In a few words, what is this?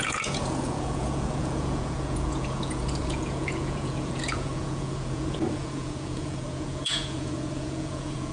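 liquid pouring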